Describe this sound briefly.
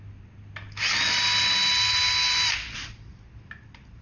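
Cordless drill/driver spinning out the clutch pressure-plate bolts of a motorcycle engine.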